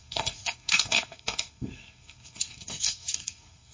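Miniature plastic doll accessories being handled and lifted out of a small plastic toy suitcase: a series of short, sharp clicks and taps at irregular intervals, with light rustling.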